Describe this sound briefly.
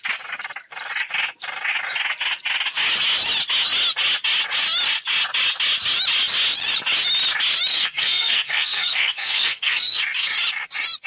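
Loud recording of bird calls played as a hunting lure.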